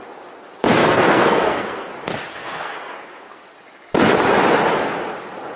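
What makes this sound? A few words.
fireworks cake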